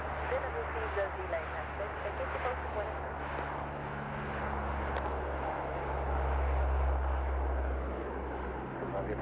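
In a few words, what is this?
turboprop aircraft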